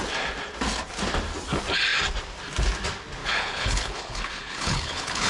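Footsteps going down a staircase, with low thuds about once a second and knocks and rustles from chairs being carried down.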